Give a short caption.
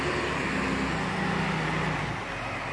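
Large Hoist forklift working at close range: a steady engine drone with a low hum that wavers in pitch as it moves.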